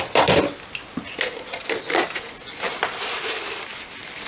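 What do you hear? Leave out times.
Handling noises from the disassembled Karcher K2 pressure washer motor and pump unit being moved and stood upright in a clear plastic pot.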